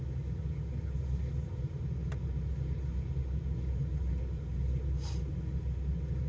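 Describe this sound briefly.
Steady low rumble of a vehicle idling, heard from inside its cabin.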